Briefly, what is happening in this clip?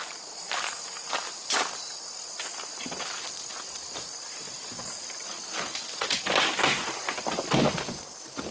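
Footsteps on gravel as a Sportspal canoe is carried, over a steady chorus of crickets.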